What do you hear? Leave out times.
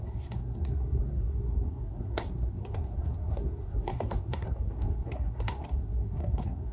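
Plastic spoon clicking and scraping against a plastic cup as candy gloop is stirred: scattered light clicks.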